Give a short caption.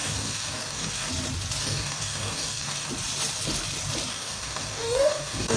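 Food sizzling steadily in pans on a gas burner.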